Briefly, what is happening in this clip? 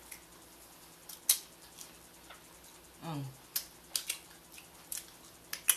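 Eating breaded fish sticks: scattered crunches, lip smacks and wet mouth clicks from chewing.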